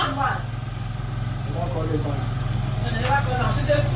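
A person speaking briefly at the start and again more faintly later, over a steady low hum.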